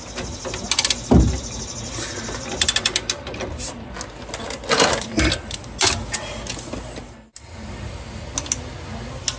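Socket ratchet clicking in short quick runs as the brake caliper bolts are run down, with a couple of sharp metal knocks.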